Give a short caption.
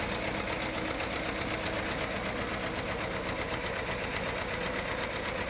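Small narrow-gauge diesel locomotive running steadily at low speed, its engine giving an even, fast firing beat.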